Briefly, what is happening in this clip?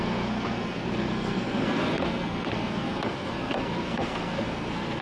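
2022 Ford Bronco Badlands crawling along a rough dirt trail, its engine holding a steady low hum over tyre and trail noise.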